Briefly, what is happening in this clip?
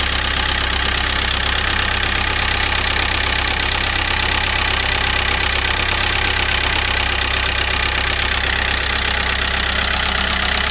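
VW T5 Transporter's 1.9 TDI four-cylinder diesel idling steadily while brake cleaner is sprayed around the boost hoses and connections.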